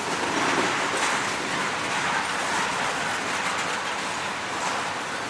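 Freight train cars rolling past close by: a steady rush of steel wheels on the rails.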